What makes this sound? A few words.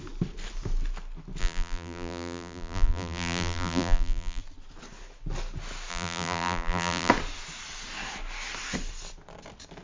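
cardboard box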